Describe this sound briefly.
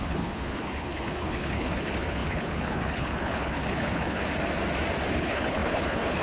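A wooden fishing boat's engine running with a steady low hum, growing louder as the boat comes closer, under the constant rush of breaking surf and wind.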